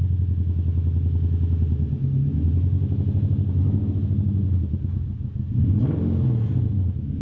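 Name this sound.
V8 engine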